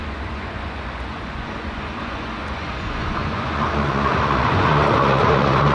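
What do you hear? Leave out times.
A train passing on the line.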